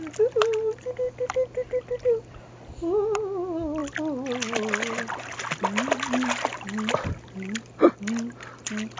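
A baby's hands slapping and splashing shallow water, a string of small splashes, under long wordless vocal notes: a held note early on, then a long wavering note that glides downward, then a run of short low notes.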